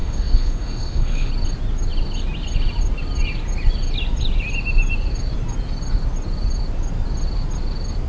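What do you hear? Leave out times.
African bush ambience: insects chirring in even, rapid pulses that pause briefly a few times, with a fainter, higher insect ticking steadily. Several birds give scattered chirps and short sweeping whistles over them.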